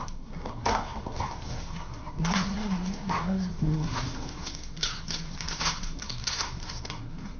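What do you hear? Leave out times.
Foil trading-card pack wrappers crinkling and hockey cards being handled and shuffled by hand.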